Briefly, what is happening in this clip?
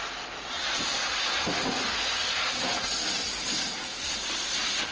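A power tool's motor whines down in pitch and stops.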